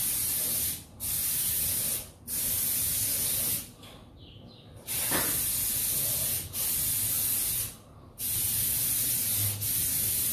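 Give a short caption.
Aerosol can of red spray paint spraying in a series of hissing bursts, about eight in all.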